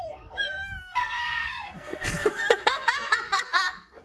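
A dog vocalizing in long, howl-like calls that slide up and down in pitch, one held for about a second, followed by a quicker run of short calls.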